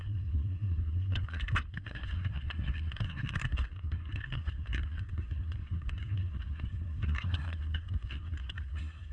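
Pedal go-kart being ridden over tarmac: a steady low rumble from the wheels and frame, with frequent rattles and clicks.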